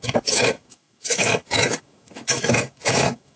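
Clear acrylic makeup brush organizer being handled, its lid and tilting compartment worked and brushes put in, giving a quick run of short scraping rubs of hard plastic, each under half a second, with brief silent gaps between.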